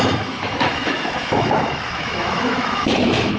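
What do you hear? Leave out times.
Floor planks being laid and knocked together on underlay: irregular knocks, thumps and clatter of the boards as they are set and seated into one another.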